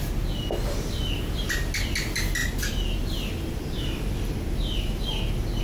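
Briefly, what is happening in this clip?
Small birds chirping in the background.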